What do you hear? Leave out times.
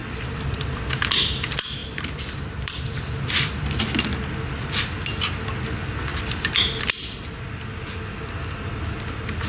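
Irregular sharp clicks and clinks of the valve seat puller head's jaw segments knocking against each other and the housing as they are worked by hand into the O-ring and the inner housing, sometimes several in quick succession.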